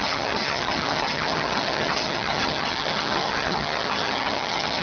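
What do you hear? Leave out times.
Passenger train running along the track, heard loud from an open carriage window: a steady rattle and rush of the wheels on the rails with frequent small clicks.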